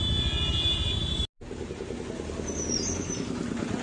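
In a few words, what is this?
road traffic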